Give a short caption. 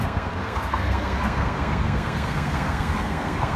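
Steady outdoor background noise: a low rumble under a general hiss, with a few faint clicks.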